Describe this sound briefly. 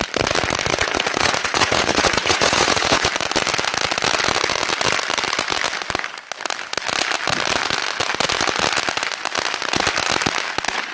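Ground fountain firework spraying sparks: a continuous dense crackling hiss.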